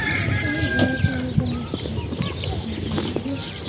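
Farm animals and birds calling, with a high drawn-out call in the first second or so. A few soft swishing strokes come in the second half.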